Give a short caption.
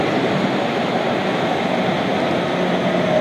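JR Kyushu 303 series electric train running underground, heard from inside a motor car: a steady rumble of wheels on rail, with a motor whine that slowly falls in pitch as the train slows.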